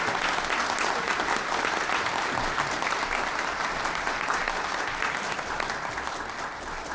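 Audience applauding, a dense patter of claps that slowly weakens and cuts off suddenly near the end.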